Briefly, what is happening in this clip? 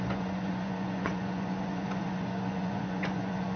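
A steady low hum, with a wooden spatula knocking now and then against a nonstick pan as vegetables and pineapple are stirred.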